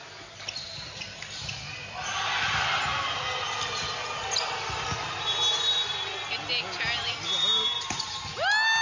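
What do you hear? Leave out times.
Volleyball rally in a gym hall: sharp knocks of the ball being hit and short high sneaker squeaks over a background of players' and spectators' voices.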